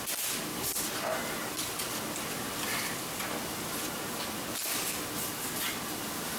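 A few brief crinkles and rustles from plastic butterfly wall decals being handled and turned over: a couple near the start, then a sharper one just before five seconds and a softer one about a second later, over quiet room tone.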